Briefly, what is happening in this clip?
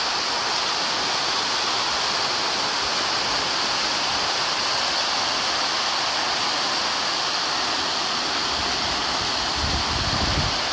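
Heavy rain pouring down steadily onto a paved courtyard, a continuous rushing hiss.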